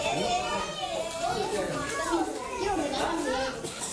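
Young children's voices overlapping as they play and call out, with no clear words.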